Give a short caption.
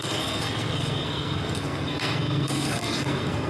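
A metal spoon stirring thick rice pudding in an aluminium pot, scraping through it and clinking against the pot a few times, over a steady background hiss.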